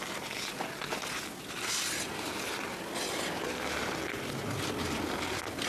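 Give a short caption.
Hands scooping, squeezing and sifting a pile of crushed green gym chalk powder: a soft, continuous rustle of fine powder with scattered small crunches and clicks as leftover lumps break.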